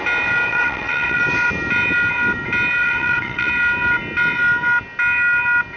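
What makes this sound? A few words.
crossing bell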